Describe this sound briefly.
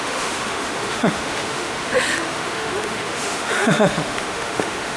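Steady rain-like hiss with a few short, breathy vocal sounds from a person that fall in pitch.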